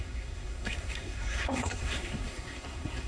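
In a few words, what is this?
handling noise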